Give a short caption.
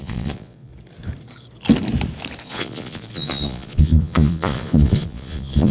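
A potato chip bag crinkling as a hand reaches into it.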